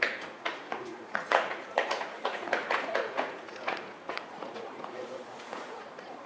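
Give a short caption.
Indistinct talking of nearby spectators, mixed with frequent short, sharp clicks and knocks.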